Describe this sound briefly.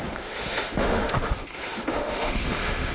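Electric mountain bike rolling over rough trail: tyre noise with irregular knocks and clicking rattles from the bike.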